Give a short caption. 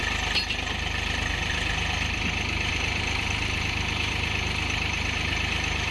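Swaraj tractor diesel engine running steadily while the tractor and its loaded sand trailer sit bogged in wet sand.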